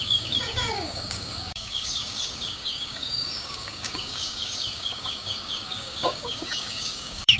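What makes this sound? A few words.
duckling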